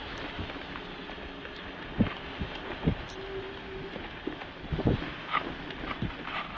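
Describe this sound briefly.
Wind buffeting the microphone, with a constant clatter of knocks and rattles from a DYU A1F folding electric bike ridden over a bumpy gravel road.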